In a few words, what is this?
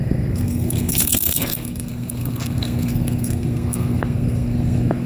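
dog tags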